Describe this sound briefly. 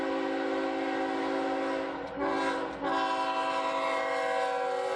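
Diesel locomotive's multi-note air horn sounding the grade-crossing signal, long, long, short, long, over the faint rumble of the approaching train.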